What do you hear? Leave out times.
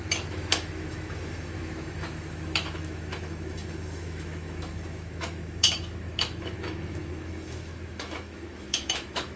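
Metal tool clinking and knocking against a bicycle's bottom bracket as it is worked loose, in scattered sharp clinks.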